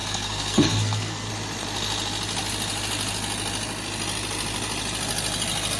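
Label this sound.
engine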